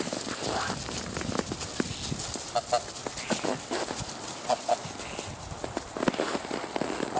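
Domestic geese calling with short honks and chatter, some honks in quick pairs about two and a half and four and a half seconds in.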